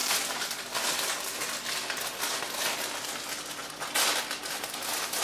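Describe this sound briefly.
Clear plastic packaging crinkling and rustling as a plush toy is unwrapped from its bag.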